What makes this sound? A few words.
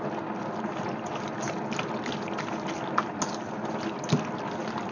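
food mixing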